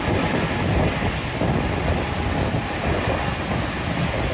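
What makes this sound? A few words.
jet aircraft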